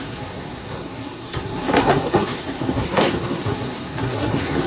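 Paneer pieces deep-frying in hot oil in a small kadai, a faint sizzle, with a few light clinks of a metal skimmer against the pan about one and a half and two and a half seconds in.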